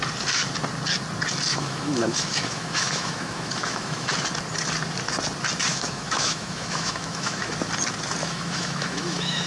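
Irregular crackling clicks and rustles, thickest through the first two-thirds and thinning out near the end, over a steady low hum.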